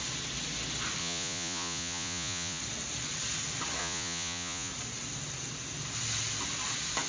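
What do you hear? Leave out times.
Bitter gourd, onions, tomatoes and green chillies frying in ghee in a steel pan, sizzling steadily while a slotted metal spoon stirs and scrapes them.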